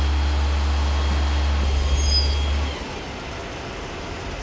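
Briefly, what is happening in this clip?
Truck-mounted crane's engine running with a steady low drone.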